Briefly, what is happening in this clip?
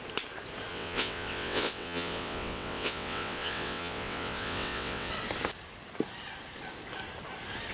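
A quick run of light clicks and knocks.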